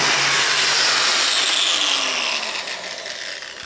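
Angle grinder spinning a Norton EasyTrim flap disc against a sharp 90-degree steel edge, trimming away the disc's nylon backing plate to free fresh abrasive flaps: a steady, hissing, rasping grind that fades out over the last second or so as the grinder winds down.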